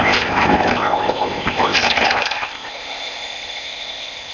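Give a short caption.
Underwater breathing through a scuba regulator, recorded through a camera housing: three loud rushes of exhaled bubbles, with quieter breathing sounds in between, in a slow breath rhythm.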